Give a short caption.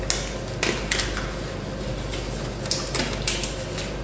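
Thin disposable gloves being pulled onto hands.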